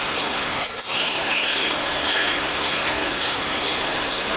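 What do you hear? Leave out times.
Several wild birds chirping and calling faintly at intervals.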